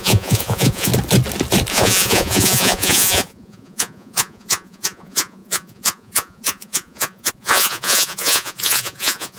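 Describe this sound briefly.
Slime squeezed and kneaded by hand, crackling and clicking densely as trapped air pops.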